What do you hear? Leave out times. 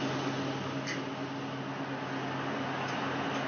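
Steady engine and cabin drone heard inside a bus moving slowly through town, a low humming tone throughout, with a few faint clicks and rattles.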